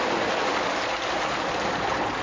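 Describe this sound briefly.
Used cooking oil pouring from a tipped plastic barrel onto a metal mesh grate that filters it.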